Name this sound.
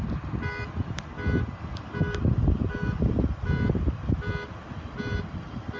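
car alarm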